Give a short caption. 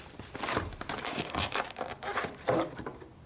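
A plastic takeout bag rustling and crinkling on a wooden table as food is unpacked, in two long spells.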